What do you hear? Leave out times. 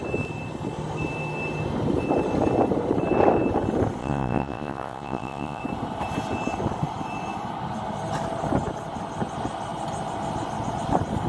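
Kubota compact track loader running, its reversing alarm beeping in repeated short pulses.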